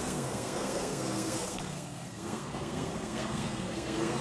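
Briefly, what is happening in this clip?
Several 360 sprint cars racing together, their 360-cubic-inch V8 engines overlapping and rising and falling in pitch as the cars accelerate and back off around the track.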